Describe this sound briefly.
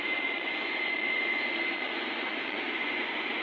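SDLG 690F crawler excavator's diesel engine running steadily as the machine tracks down the tilted bed of a self-loader truck.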